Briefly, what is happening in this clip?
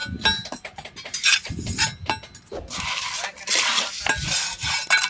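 Metal trowel scraping and clinking against a steel mould as loose sand-cement mix is thrown on and levelled off.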